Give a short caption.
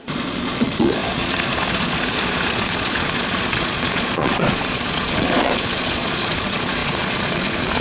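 Food cooking on the heat: a steady sizzling, bubbling hiss that drops away and comes back a few times.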